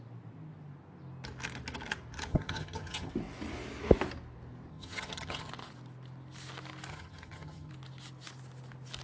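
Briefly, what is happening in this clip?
Paper being crumpled and torn.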